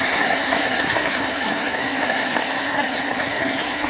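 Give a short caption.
Sweet corn kernels deep-frying in hot oil in a lidded steel pot: a steady sizzle of bubbling oil, with a steady low hum underneath.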